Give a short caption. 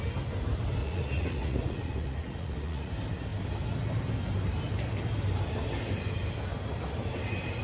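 Double-stack intermodal freight cars rolling past at close range: a steady low rumble of steel wheels on rail, with a few brief high wheel squeals.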